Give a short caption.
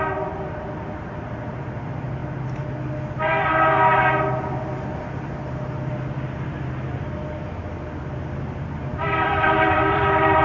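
Diesel freight locomotive air horn sounding from an approaching train.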